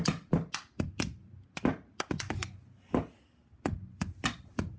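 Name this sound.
tapping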